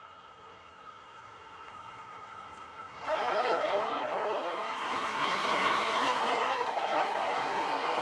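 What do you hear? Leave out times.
CC206 diesel-electric locomotive and its passenger train passing through the station without stopping.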